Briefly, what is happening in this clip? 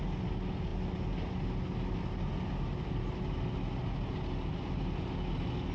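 Heavy diesel engine of a truck-mounted crane running steadily while it holds a shipping container aloft.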